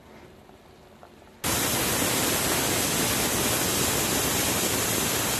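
Stovetop pressure cooker's weighted whistle valve venting steam: a loud, steady hiss that starts suddenly about two seconds in. This whistle is the sign that the cooker has reached pressure, and each one counts toward the four to five whistles the cooking is timed by.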